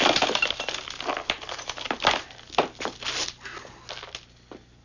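A concrete block smashed by a sledgehammer on a man's chest: a sharp crash, then a few seconds of crunching and scraping as the broken concrete pieces fall and shift, tapering off near the end.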